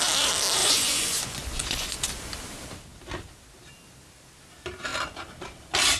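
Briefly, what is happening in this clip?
A cloth rag rubbing over a small metal sheet with faint rustles and small clicks.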